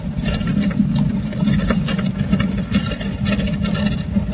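Small rodents scurrying through wood-shaving bedding: faint, irregular light rustling and pattering.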